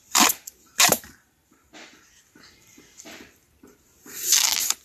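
A blade cutting through a large raw papaya: two short cuts about a second apart, a few faint scrapes, then a longer cut near the end, the loudest of them.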